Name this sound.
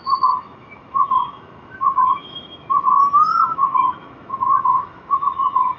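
whistling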